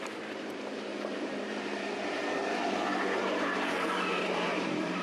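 An engine passing by: a steady hum that grows louder to a peak about three seconds in, then fades.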